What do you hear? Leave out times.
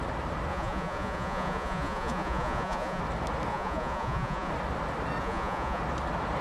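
British Rail Class 08 diesel-electric shunter's English Electric six-cylinder diesel engine running steadily at low revs, a deep even rumble with a faint steady whine above it.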